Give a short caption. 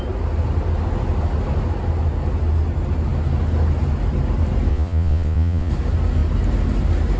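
CTA 2600-series rapid transit car running at speed, heard from on board: a steady low rumble of wheels on rail.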